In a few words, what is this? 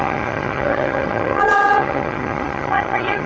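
horn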